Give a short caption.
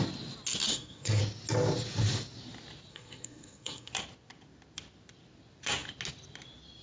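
Plastic helmet-mount parts being handled and fitted together.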